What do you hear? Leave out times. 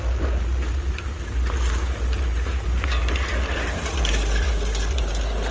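Wind rumbling on the camera microphone.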